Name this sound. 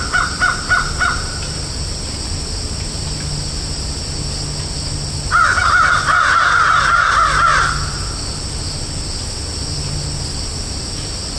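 animal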